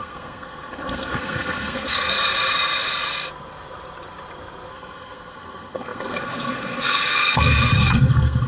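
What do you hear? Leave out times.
A scuba diver breathing underwater through a regulator.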